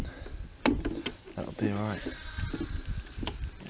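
Lambs bleating, with a few sharp plastic knocks and clicks from a multi-teat lamb-feeding bucket as a rubber teat is pushed back into it.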